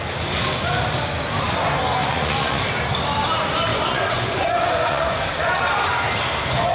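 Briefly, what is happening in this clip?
Indoor volleyball play in a large, echoing hall: players and spectators calling out over a steady babble of voices, with sharp hits of the ball now and then.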